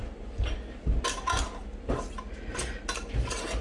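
Metal screw bands being turned finger-tight onto glass mason jars by hand: faint, irregular clicks and scrapes of the threads and metal on glass.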